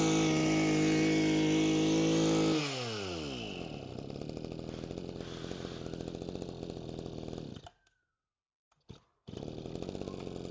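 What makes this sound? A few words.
brush cutter engine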